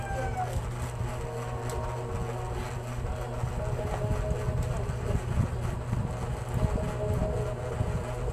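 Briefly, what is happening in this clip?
Plastic bag and packaging rustling as they are handled, in short bursts, over a steady low hum.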